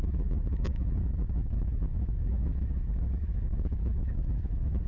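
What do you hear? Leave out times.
Wind and heavy rain on an outdoor camera microphone.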